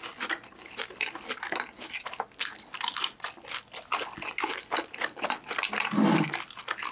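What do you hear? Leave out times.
Close-miked eating of deep-fried cheese balls: the crisp breaded crust crunching and crackling under the teeth, with chewing, in a dense run of small crackles.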